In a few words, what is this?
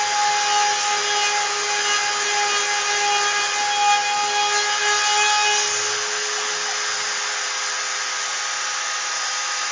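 CNC router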